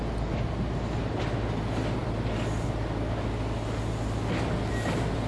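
Merseyrail Class 507 electric multiple unit pulling slowly into the platform: a steady low running hum and wheel noise, with a few faint clicks.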